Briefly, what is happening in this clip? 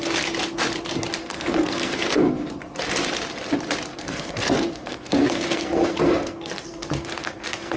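Clear plastic bag crinkling and rustling as a mixer is pulled out of it by hand.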